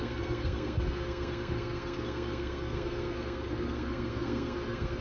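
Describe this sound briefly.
2001 York 2-ton air conditioner running steadily: a constant hum with fan noise. Faint high chirps come in short runs several times.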